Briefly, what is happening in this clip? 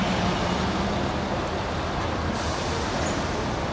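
Diesel engines of intercity coaches running over steady traffic noise.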